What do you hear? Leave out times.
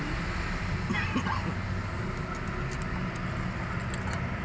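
A few small metal clicks as a brake-hose banjo bolt and its copper washer are fitted together by hand, over a steady low background rumble.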